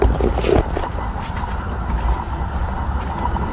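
A few light footsteps on pavement over a low, steady outdoor rumble.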